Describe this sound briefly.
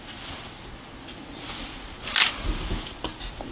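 Small plastic clicks of an IV catheter and its cap being handled and secured on a dog's foreleg.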